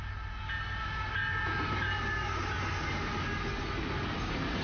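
Canadian National diesel-electric freight locomotives passing at close range: a loud, steady, heavy engine rumble with several steady high tones ringing above it.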